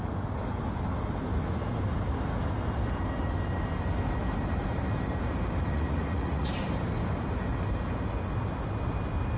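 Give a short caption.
Hitachi class 385 electric multiple unit running into the station.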